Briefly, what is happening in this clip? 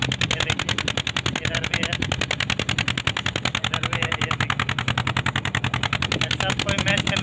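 Boat engine running steadily with a rapid, even chugging that goes on without a break, loud over a man's voice.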